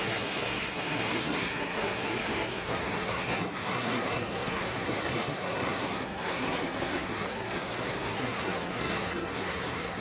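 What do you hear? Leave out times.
Wind buffeting the microphone over water rushing and splashing along the hull of a moving ferry boat: a steady, unbroken rushing noise.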